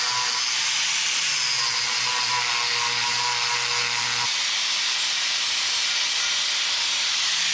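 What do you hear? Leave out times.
Angle grinder with an abrasive disc running against a wooden 2x4, sanding it down. The motor's whine wavers as the disc is pressed into the wood, with two brief pauses late on.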